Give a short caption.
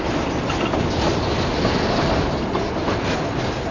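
Freight wagons rolling past right beside the rail: a steady rumble and rush of steel wheels on the track, with irregular sharp clicks and knocks as the wheels run over the rail.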